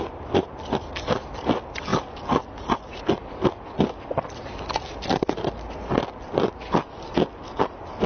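Ice being bitten and chewed, a thin ice stick and frosty white ice, making a steady run of crisp crunches about two to three a second.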